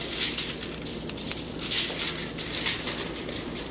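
Seasoning shaker bottle shaken in short, irregular bursts, dry rub granules pattering onto raw brisket and aluminium foil, with a light rustle of the foil under the hands.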